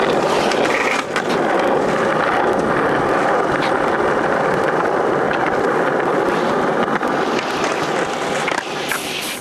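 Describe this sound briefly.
Skateboard wheels rolling over rough pavement, a loud steady rumble with scattered clacks of the board.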